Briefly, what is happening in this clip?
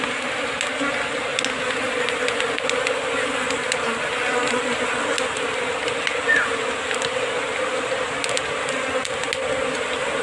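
A swarm of honey bees buzzing steadily around their nest as the colony is smoked and its comb taken out, with scattered sharp clicks over the hum.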